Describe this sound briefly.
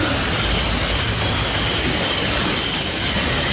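Outdoor forest ambience.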